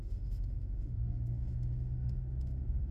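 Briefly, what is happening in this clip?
Low, steady rumble of a car heard from inside the cabin.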